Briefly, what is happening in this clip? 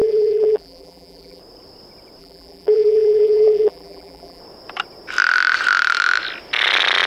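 Telephone ringback tone from a phone held to the ear while a call is placed.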